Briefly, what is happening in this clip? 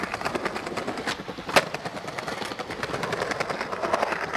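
Skateboard wheels rolling over rough street pavement, broken about a dozen times by sharp wooden board clacks from pops and landings.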